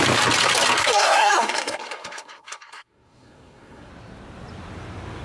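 Quadcopter drone crashing: a sudden loud smash with cracking and breaking, then scattered clattering pieces dying away over about three seconds.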